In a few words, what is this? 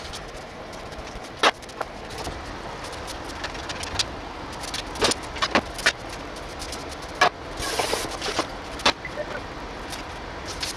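knocks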